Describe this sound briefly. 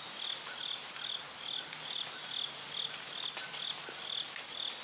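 Crickets and other insects calling in the woods.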